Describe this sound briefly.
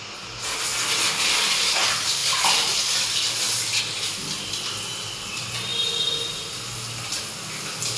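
Handheld shower head spraying water into a basin of soapy bathwater while a baby monkey is rinsed.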